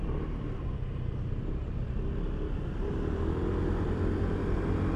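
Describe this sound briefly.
Yamaha Aerox 155 scooter's single-cylinder engine running on the move, with wind rushing over the microphone.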